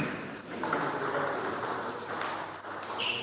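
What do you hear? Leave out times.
Table tennis rally: the celluloid-type ball clicking off the rackets and the table in quick hits.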